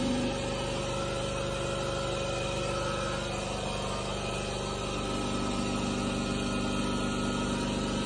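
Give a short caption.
Electric air compressor running steadily, a loud motor drone made of several steady hum tones.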